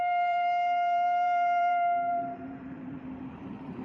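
Indian Railways WAP-5 electric locomotive sounding one loud, steady horn blast of about two seconds. The horn is followed by the rumble of the train rolling slowly past as it departs.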